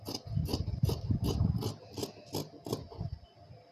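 Tailoring scissors cutting through cloth in repeated snips, about two or three a second. A louder rubbing noise runs under the snips from about half a second in to about two seconds in.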